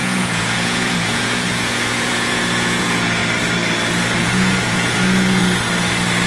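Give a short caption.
Engine of a Dingo mini tractor running steadily while its rotavator churns through the poultry-house floor litter of rice hulls and chicken manure.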